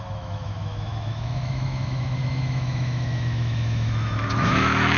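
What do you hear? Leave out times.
Supercharged Hemi V8 of a 1979 Ford F-350 pickup.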